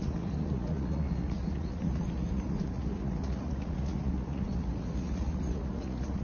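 Steady outdoor hiss with many small irregular ticks. A bird gives a short high chirping call twice, about two and five seconds in.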